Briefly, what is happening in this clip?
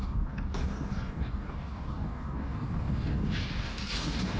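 Wind rumbling on the microphone.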